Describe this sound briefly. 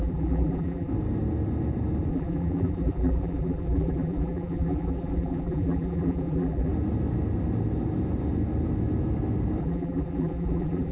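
Airbus A320 cabin noise during the climb after takeoff: a steady, loud drone of the jet engines and rushing air, heaviest in the low range, with a few faint steady hums over it.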